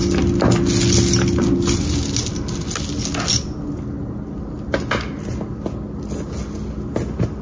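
Metal jewelry chains jingling and clinking as they are handled and pulled from a tangled pile, busiest in the first few seconds, then a few scattered clinks.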